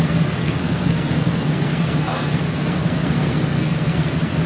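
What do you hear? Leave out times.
Steady low mechanical hum, like a fan or motor running.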